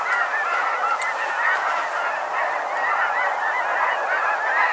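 A large flock of snow geese calling in flight: a dense, steady chorus of many overlapping short, high honks.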